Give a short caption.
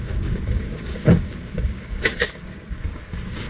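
Rustling, wind and several knocks as gear is handled at an open car boot.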